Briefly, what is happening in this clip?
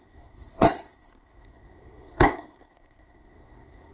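Four sword slashes into a shield: an M-Tech Defender Extreme, a 440 stainless steel blade, chopping into half-inch wood laminated with two layers of t-shirt fabric. Each strike is a single sharp chop, the four spaced unevenly.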